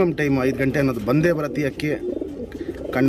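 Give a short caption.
Domestic pigeons cooing.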